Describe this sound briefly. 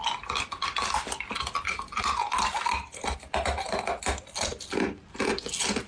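Hard clear ice being bitten and chewed close to the microphone, a rapid run of loud crunches.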